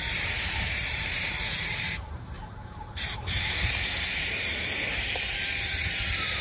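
Aerosol spray-paint can spraying in two bursts: a hiss for about two seconds, a pause of about a second, then a second hiss of about three seconds that stops near the end.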